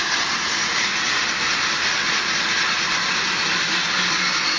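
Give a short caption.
Sawmill band saw running and ripping lengthwise through a fresh wooden log: a steady hiss of the blade cutting through wood, with the machine's hum beneath it.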